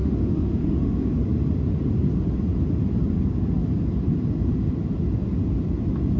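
Boeing 737-800 cabin noise on approach: its CFM56-7B turbofan engines and the airflow past the fuselage make a steady, deep rumble, heard from inside the cabin.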